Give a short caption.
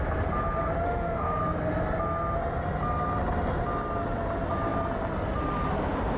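Crawler bulldozer's diesel engine running steadily under load as it pushes dirt.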